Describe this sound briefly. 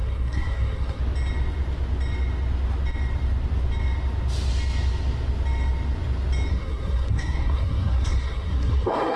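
Diesel locomotive air horn sounding four blasts over the rumble and clatter of a train rolling past.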